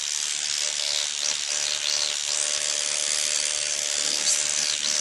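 Dermapen electric microneedling pen running, a steady motor buzz with a loud even hiss as its needles work across the skin of the face.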